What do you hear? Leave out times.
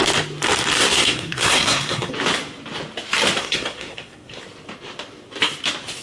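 Chewing light, airy pork rind crisps (chicharon), with irregular crunches.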